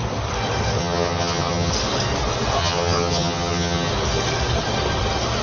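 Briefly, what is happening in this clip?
Jalebi batter frying in hot ghee: a steady sizzle with scattered small crackles as fresh spirals of batter are piped into the oil.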